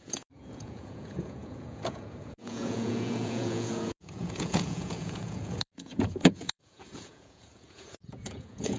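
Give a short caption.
A key ring jangling as a key is pushed into a door lock and turned, with sharp metallic clicks and rattles. It comes in a string of short clips that cut off abruptly several times, and car sounds come first.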